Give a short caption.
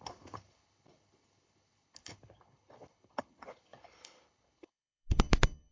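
Handling noise from a smartphone being moved and fixed in place above the counter: scraping and rustling against the microphone, a few small clicks.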